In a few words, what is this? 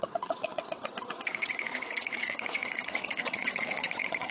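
engine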